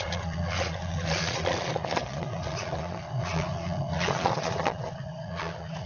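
Radio-controlled toy trucks driving over gravelly dirt: a steady low motor drone with scraping and crunching from the wheels on grit.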